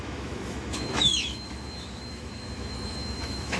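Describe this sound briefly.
Pneumatic doors of an Iveco Urbanway 18 articulated natural-gas bus working over the steady low hum of the idling bus.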